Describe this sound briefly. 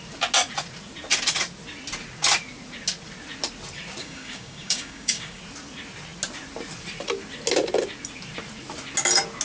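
Scattered metallic clicks and clinks of small metal tools and parts being handled at a drill press, over a faint low hum.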